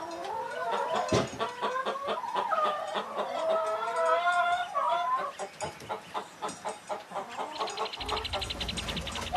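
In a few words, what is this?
chicken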